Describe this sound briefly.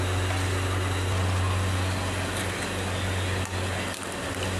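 Sliced onions sizzling in a large iron kadai over a steady low hum, with a metal spatula scraping and knocking against the pan in scattered sharp clicks as they are stirred.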